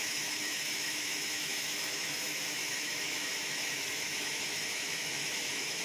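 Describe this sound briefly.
Large vertical band saw of a trolley sawmill running and sawing through a wooden log carried on its carriage: a loud, steady, high-pitched whir that does not let up.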